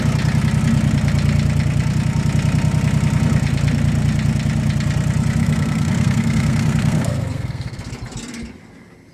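Yanmar YM1602 tractor's three-cylinder diesel engine running steadily, then shut off about six and a half seconds in, slowing and dying away over a second or so.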